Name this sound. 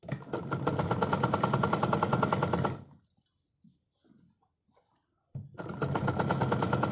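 sewing machine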